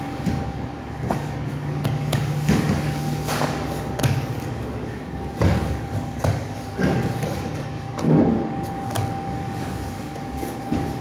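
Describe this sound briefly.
Bakery work noise: a steady machine hum under scattered knocks, thumps and short clatters as dough is pressed and laid on metal baking trays.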